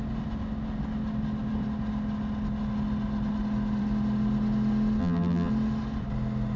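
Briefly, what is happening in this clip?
Yamaha MT-10's crossplane inline-four running through an SC-Project SC1 exhaust while riding, its note holding steady.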